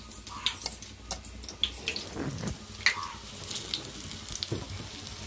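Batter-dipped ajwain (vamu) leaf bajjis deep-frying in hot oil: a steady sizzle with irregular crackles and pops.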